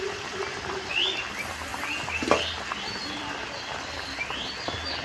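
Curry gravy bubbling at the boil in a kadai, with a sharp clink of the metal spatula against the pan about two and a half seconds in. Birds chirp several times in the background.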